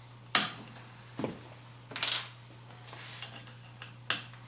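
A few sharp plastic clicks and a short rustle as hands handle the 3D printer's display board and its plastic bracket, with a steady low hum underneath.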